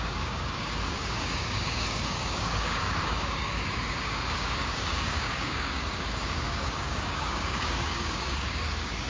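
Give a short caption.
Street traffic: vehicles passing in a continuous low rumble with tyre hiss.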